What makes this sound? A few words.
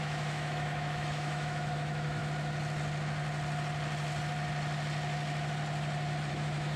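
tractor engine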